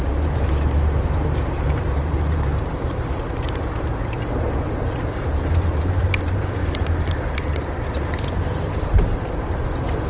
sunny and very cold afternoon, river Spree partly frozen, ice cracks and industrial ambience
(Sony PCM D50, DPA4060)